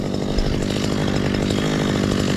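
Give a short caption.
A chainsaw engine running steadily without a break, its pitch holding even.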